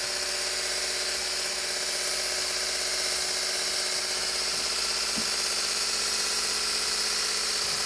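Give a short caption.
Electric hand blender with a whisk attachment running steadily on its lowest speed, whisking shea butter and a liquid base in a steel bowl: a constant high motor whine.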